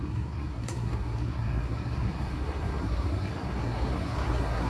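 Motor vehicle engine running nearby with a steady low drone, heard in slow road traffic.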